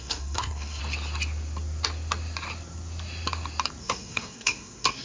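Metal spoon stirring a thick creamy sauce in a glass bowl, making many quick uneven clicks and taps against the glass. A steady low hum sits underneath until about three and a half seconds in.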